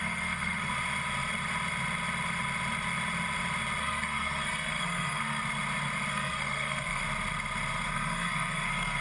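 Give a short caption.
Harley-Davidson Heritage Softail's V-twin engine running at a steady cruise, mixed with road and wind noise, picked up by a camera mounted low beside the front wheel.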